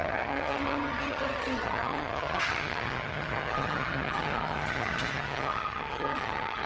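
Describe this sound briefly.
Ice rink ambience during a youth hockey game: many indistinct voices chattering and calling out over each other, with a few sharp clacks from play on the ice.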